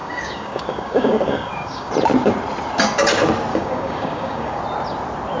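A few sharp clicks and clinks of small shifter parts being worked loose from the gearbox shift turret, one about two seconds in and a quick cluster a second later, with birds chirping faintly in the background.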